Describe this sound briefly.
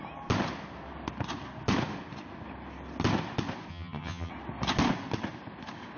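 Fireworks bursting.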